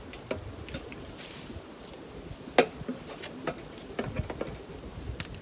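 Irregular light clicks and knocks, scattered and unevenly spaced, the sharpest about two and a half seconds in.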